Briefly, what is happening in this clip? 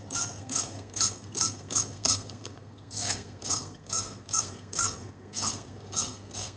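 Plastic trigger spray bottle being pumped rapidly to mist water onto potted plants.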